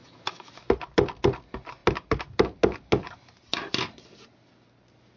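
A quick run of about fifteen light, sharp taps and clacks from a clear acrylic stamping block carrying a rubber wood-grain stamp, handled and pressed on card stock over a craft mat. The taps stop about four and a half seconds in.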